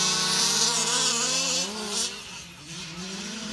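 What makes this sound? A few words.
RC car engine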